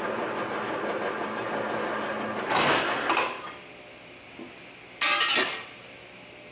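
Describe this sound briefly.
Powered plate-rolling machine running with a steady hum as a 1/8-inch steel plate is rolled, with several sharp metal clanks as the sheet knocks against the rolls and frame.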